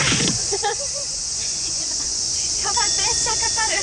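A steady, high-pitched chorus of insects in the surrounding trees, with a short loud vocal exclamation right at the start and a few brief spoken voices near the end.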